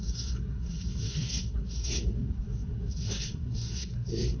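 Global Shave Club Hurricane double-edge safety razor scraping through lathered stubble on the chin and jaw: a run of short, faint, rasping strokes, about two a second, in bursts.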